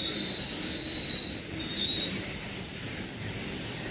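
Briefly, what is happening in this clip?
Freight train wagons loaded with shipping containers rolling past at close range: a steady rumble of steel wheels on the rails.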